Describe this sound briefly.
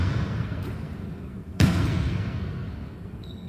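Basketball bouncing on a hardwood gym floor.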